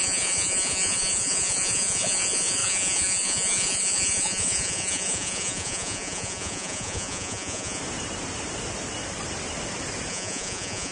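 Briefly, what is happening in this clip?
Steady rushing of a waterfall.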